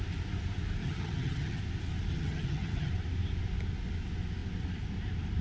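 Steady droning hum of a camera drone's motors and propellers, with a low rumble underneath.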